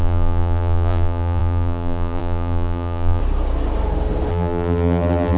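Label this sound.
roller compactor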